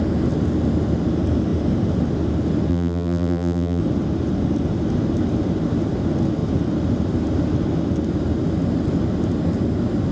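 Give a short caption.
Steady cabin noise of a Boeing 737-800 climbing out after takeoff, heard from a seat over the wing: its CFM56-7B turbofan engines and the airflow make an even, low-pitched noise that does not change.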